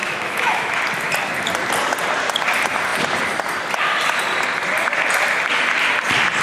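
Busy table tennis hall: many table tennis balls clicking on tables and bats from matches all around, making a dense, overlapping patter, with a murmur of voices under it.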